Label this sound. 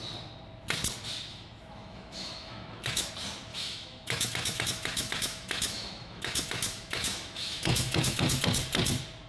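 nail gun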